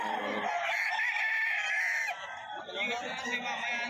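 Gamefowl roosters crowing over one another, with clucking among them.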